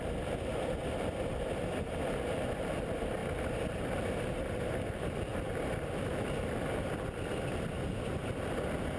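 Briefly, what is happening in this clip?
Longboards running fast downhill: a steady rumble of the wheels rolling on asphalt mixed with wind noise on the microphone, even throughout.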